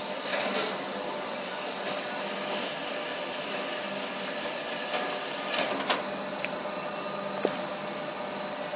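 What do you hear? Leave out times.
TMCO band saw running steadily: a constant motor hum and whir with a high hiss.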